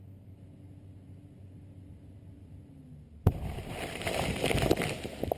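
Ammonal blasting charge buried under a heap of earth going off about three and a half seconds in: a sudden sharp boom, followed by a couple of seconds of soil and rocks clattering down. Before it, a low steady hum.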